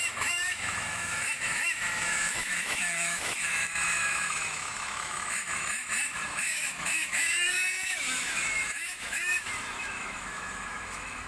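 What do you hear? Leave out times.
Radio-controlled car's motor revving up and down as it is driven along a street, a high whine that rises and falls repeatedly, over the noise of passing road traffic.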